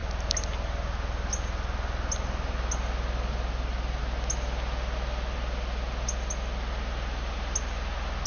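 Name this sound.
songbird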